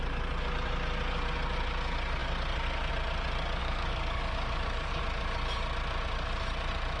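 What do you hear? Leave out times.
Massey Ferguson 4235 tractor's 4.2-litre four-cylinder diesel engine idling steadily, standing still.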